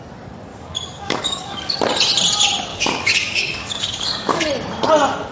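Tennis rally on a hard court: sharp racket strikes and ball bounces, roughly one a second, starting about half a second in. Short high squeals near the end.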